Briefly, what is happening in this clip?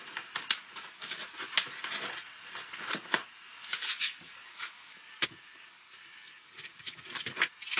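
Steel link chain clinking and rattling as it is handled on a wooden workbench, with sharp irregular clicks.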